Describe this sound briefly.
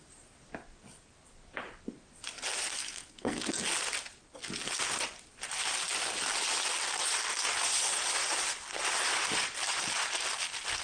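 Rustling and scraping.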